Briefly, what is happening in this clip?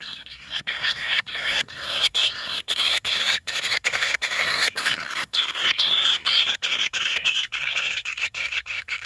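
Kingfisher nestlings begging for food.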